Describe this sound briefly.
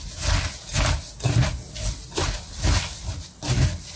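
A gloved hand tossing and kneading julienned raw radish with chili powder and seasonings in a glass bowl.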